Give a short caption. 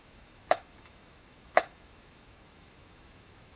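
Daisy PowerLine 901 multi-pump air rifle being pumped.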